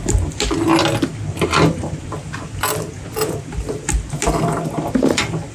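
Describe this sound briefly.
Metal spoon pressing and knocking on roasted chestnuts, cracking their shells: irregular clicks and crackles.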